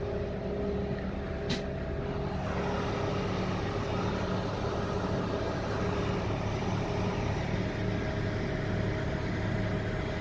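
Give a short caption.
Diesel engine of an ÖBB class 5047 railcar running steadily with a low, even hum.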